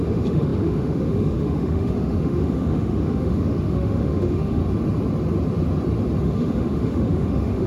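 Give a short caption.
Steady cabin noise of a Bombardier CRJ-900 airliner in flight: a constant low rush of airflow with the hum of its rear-mounted turbofan engines and a faint steady whine.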